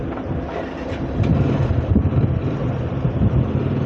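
An engine idling steadily, a low even rumble that grows louder about one and a half seconds in.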